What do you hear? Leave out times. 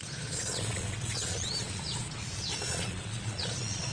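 Small birds chirping over and over in short arched calls.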